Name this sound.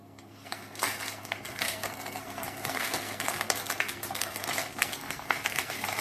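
plastic wrapping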